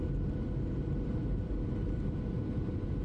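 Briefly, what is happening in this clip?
Jet airliner cabin noise in flight: a loud, steady low rush of engines and airflow, with a constant hum note running through it.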